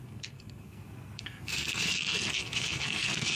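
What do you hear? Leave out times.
A hand rummaging inside a plastic mailer, crinkling and rustling the plastic and its foam packing. A few light clicks come first.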